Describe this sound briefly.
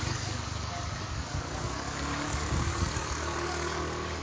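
Low rumble of a motor vehicle engine running with a faint steady hum, slowly fading away.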